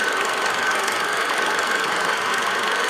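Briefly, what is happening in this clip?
Steady whirring rattle of a film projector running.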